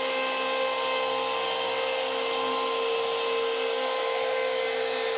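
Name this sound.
planer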